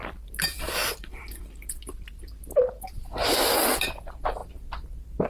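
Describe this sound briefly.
Close-up mouth sounds of eating spicy instant noodles.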